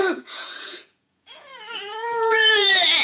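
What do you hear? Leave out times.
A child's wordless voice.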